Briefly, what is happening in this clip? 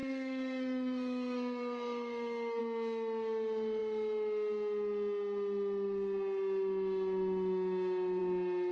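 Federal Signal STH-10 electromechanical warning siren sounding its noon test: it winds up quickly to a high, steady wail.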